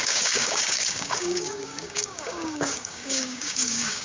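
Water splashing briefly as someone wades out of shallow river water near the start, followed by a person talking.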